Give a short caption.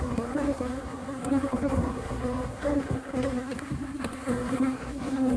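Mass of honeybees buzzing as a steady, dense hum around an opened colony, with scattered knocks and clicks of handling.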